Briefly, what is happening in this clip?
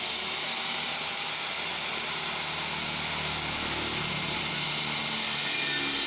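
Circular saw mounted under a homemade wooden table running continuously and cutting wooden boards.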